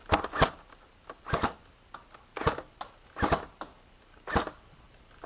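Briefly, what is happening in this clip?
Tokyo Marui AUG A2 airsoft electric gun firing single shots, about a dozen sharp cracks at uneven intervals, some in quick pairs.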